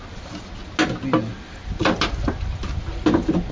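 Small parts and tools being handled by hand: a few sharp clicks and clinks, two of them close together about two seconds in.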